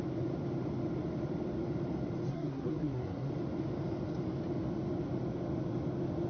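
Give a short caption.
Steady low drone of a jet airliner's engines and rushing airflow, heard from inside the passenger cabin during descent.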